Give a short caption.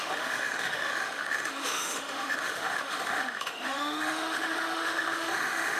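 Electric hand mixer running, its twin beaters whisking a runny cream-cheese filling in a bowl.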